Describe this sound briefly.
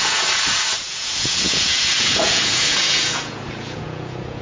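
CNC plasma torch cutting steel plate.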